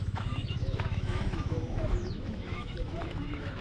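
Open-air street ambience on a dirt road: faint voices of people talking at a distance, with scattered light clicks and steps, and a brief high falling whistle about halfway through.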